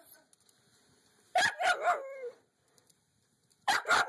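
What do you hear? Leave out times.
A pet dog at a window whining in wavering, high cries, broken by sharp barks that come mostly in pairs, excited by a squirrel outside.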